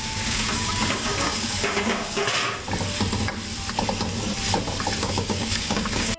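Onion wedges and carrot slices sizzling in hot oil in a wok while a spatula stirs them, scraping and clacking against the pan. The sizzling cuts off suddenly near the end.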